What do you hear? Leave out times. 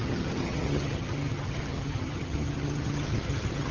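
Several ATV quad-bike engines running and revving as the quads ride past.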